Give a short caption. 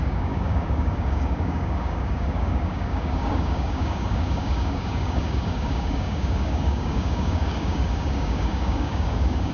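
Steady low rumble of a Hayabusa Shinkansen running at speed, heard inside the passenger car.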